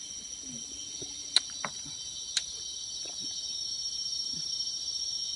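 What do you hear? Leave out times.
Steady, high-pitched chorus of insects.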